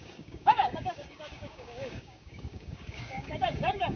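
A bullock-cart driver's short shouted calls urging his pair of bullocks on, once about a second in and again near the end, over a steady low rumble.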